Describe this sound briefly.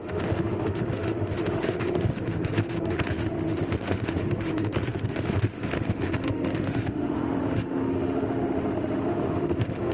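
A road vehicle on the move: steady engine and road noise whose pitch drifts up and down as the speed changes, with frequent small clicks and rattles.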